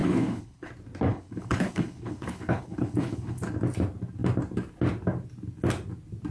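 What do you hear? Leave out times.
Screwdriver driving the screws of a football helmet's facemask hardware, with irregular clicks and knocks of tool and helmet shell on a tabletop.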